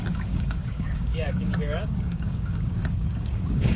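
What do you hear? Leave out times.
Wind rumbling on the microphone of a Hobie 16 catamaran under sail, with faint voices.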